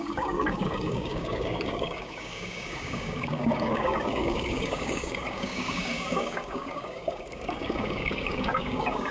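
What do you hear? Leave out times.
Scuba divers breathing through their regulators underwater.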